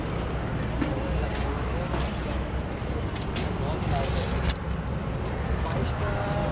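A steady low engine rumble, with people talking in the background.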